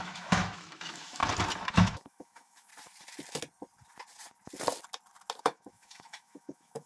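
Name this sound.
plastic packaging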